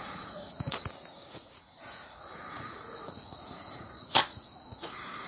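Clear slime being stretched and pulled, giving a few sharp clicking pops, the loudest about four and a half seconds in. A steady high-pitched whine runs underneath.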